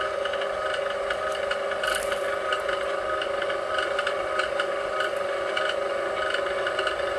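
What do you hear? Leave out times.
VEVOR electric wire stripper's motor running steadily as copper wire feeds through it, with scraping and rubbing from the wire and scattered sharp clicks.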